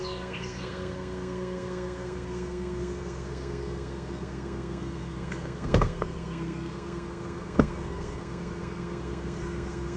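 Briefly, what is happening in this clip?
Electric trolling motor on a bass boat's bow humming steadily.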